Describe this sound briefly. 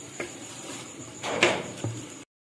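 Wooden spoon stirring and scraping keema and potato cubes frying in a pressure cooker, with a few knocks of the spoon against the pot.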